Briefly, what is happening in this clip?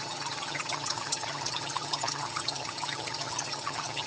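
Water pouring in a steady stream from a PVC pipe outlet into an aquaponics fish tank, with a steady low hum beneath it.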